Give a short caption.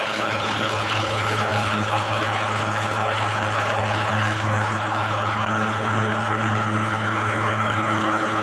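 Portable thermal fogging machine's pulse-jet engine running while it puts out insecticide fog: a loud, steady, unchanging drone.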